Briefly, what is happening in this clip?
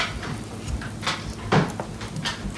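Hands working on a plastic Xerox C3300 toner cartridge, picking at its yellow seal.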